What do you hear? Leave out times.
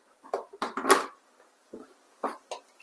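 Wooden spoon stirring chunks of vegetable and water in a stew pot: scattered short knocks and scrapes against the pot.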